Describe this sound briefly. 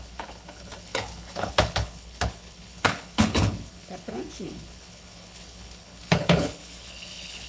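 Metal frying pans knocking and clattering in a series of sharp knocks as an omelette is turned over between two pans and set back on the burner.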